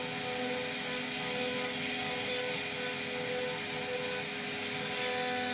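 CNC router spindle running at speed while its bit cuts grooves in a wooden door panel: a steady high whine over a rough cutting noise.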